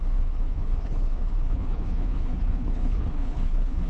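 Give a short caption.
Steady wind noise and road rumble on the microphone of a handlebar-mounted GoPro HERO11 on a moving bicycle, its wind reduction switched off.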